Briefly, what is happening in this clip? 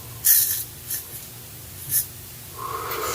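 Straight razor scraping through lathered stubble on the cheek and sideburn.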